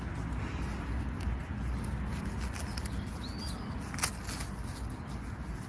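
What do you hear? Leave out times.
Wild garlic leaves and stems rustling as a gloved hand gathers them, over a steady low outdoor rumble.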